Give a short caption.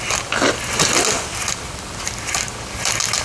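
A hooked fish splashing at the surface as it is played in, with bunches of sharp clicks from the spinning reel as the line is wound.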